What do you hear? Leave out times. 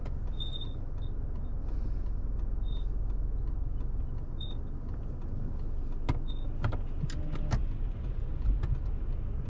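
Car driving on the road: a steady low rumble of tyre and engine noise.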